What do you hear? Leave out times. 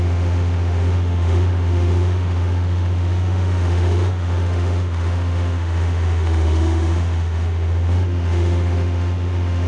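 Log skidder's diesel engine running steadily, heard from the operator's seat.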